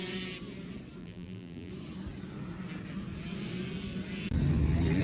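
Motocross dirt bike engines fading as the pack rides away into the distance, leaving a faint hum. A little over four seconds in, the sound jumps to the louder engines of bikes close by.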